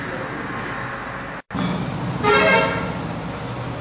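A vehicle horn honks once, briefly, about two and a half seconds in, over steady background hiss. Shortly before it the sound drops out for an instant at an edit cut.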